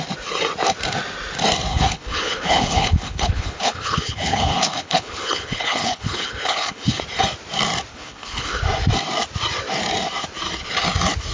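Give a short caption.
Knife blade shaving curls down a wooden stick to make a feather stick.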